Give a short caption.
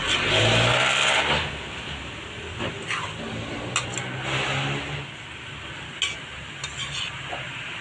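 Metal spatula clicking and scraping against a metal wok while vegetables and shrimp are stir-fried, over a low sizzle.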